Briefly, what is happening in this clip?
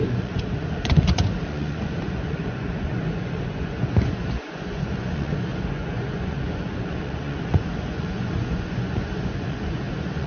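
Steady background hum of machine-like room noise, with a few light clicks and taps scattered through it.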